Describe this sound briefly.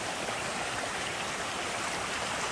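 Shallow mountain stream running steadily over rocks.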